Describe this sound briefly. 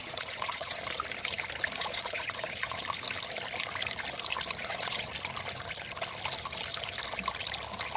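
A steady, high hiss of outdoor background noise with a faint crackle through it, like trickling water.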